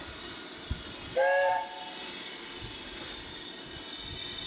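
Standing steam locomotive hissing steadily, with one short whistle blast about one and a half seconds in that rises into its note.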